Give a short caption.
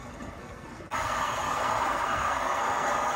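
Steady riding noise from a Talaria Sting R electric dirt bike rolling along a concrete sidewalk.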